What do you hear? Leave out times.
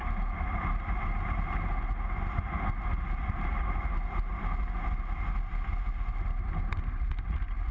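Steady, loud wind noise buffeting a bike-mounted GoPro's microphone as a bicycle descends at speed.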